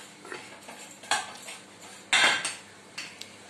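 Steel utensils and dishes clanking against each other and the stainless-steel sink as they are washed by hand: about five sharp clatters with a short ring, the loudest about halfway through.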